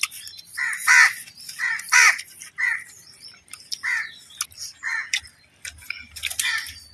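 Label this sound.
crow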